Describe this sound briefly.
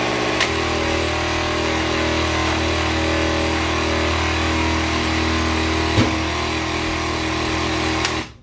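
Countertop blender motor running hard, pureeing red beans with coconut milk into a thick mixture, and coping with the load.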